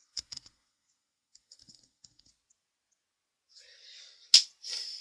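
Computer keyboard keys clicking: a couple of sharp clicks, then a quick run of light taps as the typed characters '30a4' are deleted. Near the end there is a short rushing noise with one sharp, loud click in the middle, the loudest sound.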